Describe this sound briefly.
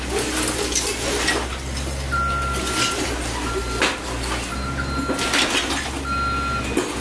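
Mini excavator's diesel engine running under load while its bucket knocks against and breaks a tiled masonry wall, with sharp cracks and crumbling, falling rubble. A backup alarm beeps at an even pace in two spells.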